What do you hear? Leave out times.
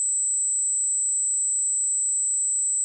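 A steady 8232 Hz sine-wave test tone: one high, pure, unbroken whistle at constant loudness.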